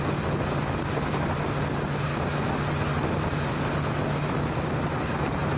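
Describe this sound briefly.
Honda CTX700N motorcycle's parallel-twin cruising steadily at about 65 mph: a constant low engine hum under a continuous rush of wind and road noise.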